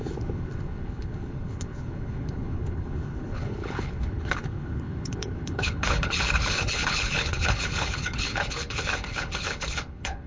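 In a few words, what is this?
spoon stirring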